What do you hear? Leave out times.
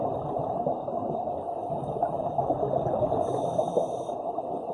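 Muffled underwater rushing and gurgling of scuba divers' exhaled bubbles, heard through a camera's waterproof housing.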